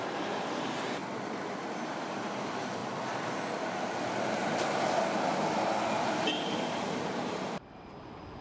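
City bus driving across a street intersection, its engine and tyre noise swelling as it passes close and then fading, over steady street traffic. The sound drops sharply near the end.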